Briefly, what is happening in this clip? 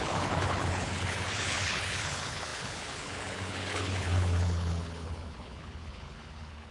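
City traffic on a wet, slushy street: vehicles pass one after another with tyres hissing and splashing through slush.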